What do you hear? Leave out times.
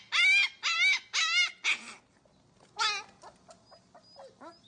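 Husky puppy yipping.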